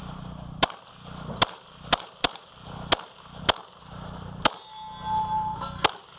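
Springfield XD(M) semi-automatic pistol fired nine times in quick strings of single shots, a second or less apart. A clear ringing tone about a second long follows the eighth shot.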